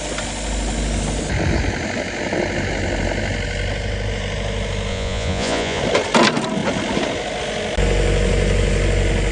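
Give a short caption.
Mini excavator's diesel engine running while it digs trenches, heard in several spliced clips.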